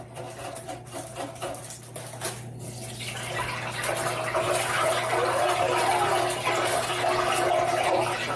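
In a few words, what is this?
frying oil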